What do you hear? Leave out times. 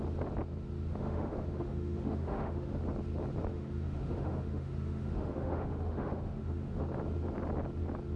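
Tour boat's engine running steadily under way, a constant low hum, with wind gusting on the microphone and the rush of the wake.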